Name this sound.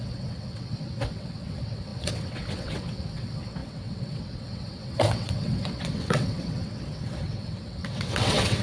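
palm fruit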